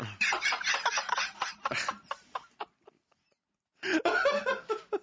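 Men laughing hard, breaking off for about a second near the middle, then laughing again.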